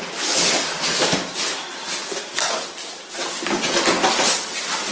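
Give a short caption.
A large cardboard box being slid and lifted off a backpack wrapped in a plastic bag: irregular scraping and rubbing of cardboard, with plastic rustling and a few light knocks.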